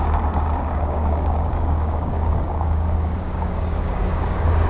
On the corner of Eyre Place and Eyre Crescent, Edinburgh, Edinburgh, UK - Cobblestones and Clock
Walking around Edinburgh I noticed the partciular sound produced by vehicles driving over the cobblestones, and the noise of the rubber on the tyres. I stopped to record this sound, and towards the end of the recording, very nicely, a clock in a house on the corner struck 12. It is very faint, but I love that now I know - through listening - that the household on the corner has a beautiful clock that sometimes makes a duet with the traffic sounding on the cobblestones.